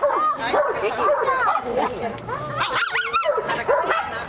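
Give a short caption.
A dog making repeated short, high-pitched whining cries that rise and fall.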